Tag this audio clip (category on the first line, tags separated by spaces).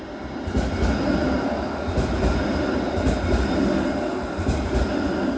Sound effects > Vehicles
tampere tram